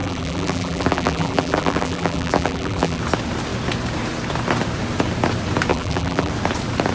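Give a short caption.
Steady rainfall: an even hiss with many irregular, sharp drop taps.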